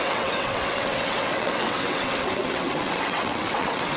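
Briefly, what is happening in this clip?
Double-stack intermodal freight train rolling past at close range: loud, steady noise of steel wheels on the rails as the container cars go by.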